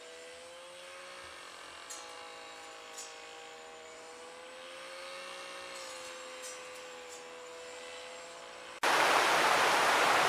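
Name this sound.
river water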